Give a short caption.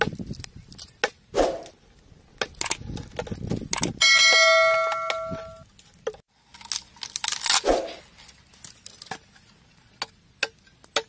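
A knife chopping and tapping at a green bamboo tube, many sharp knocks in an irregular rhythm.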